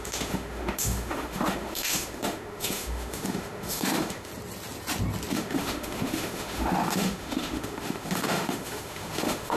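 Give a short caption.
Hands opening a cardboard courier parcel: rustling, tearing and crinkling of cardboard, paper and plastic wrap.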